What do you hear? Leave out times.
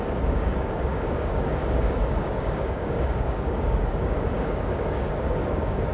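A car driving along the road: a steady low rumble of road and tyre noise.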